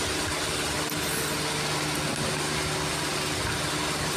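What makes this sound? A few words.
blower motor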